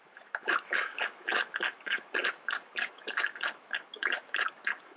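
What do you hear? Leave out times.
Black bear chewing green plants.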